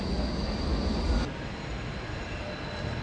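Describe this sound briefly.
Electric trams in a town street: a steady low rumble.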